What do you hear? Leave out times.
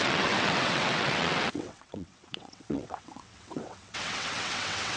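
Two loud bursts of even rushing noise, storm-like, each starting and cutting off sharply.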